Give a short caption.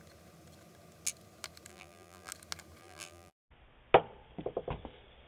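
Airsoft AK parts clicking and tapping as they are handled and fitted together on a wooden workbench.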